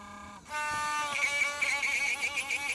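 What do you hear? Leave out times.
Wood lathe running while a drill bit in the tailstock chuck is fed into the spinning sycamore blank. The bit gives a loud, pitched screech in two long passes.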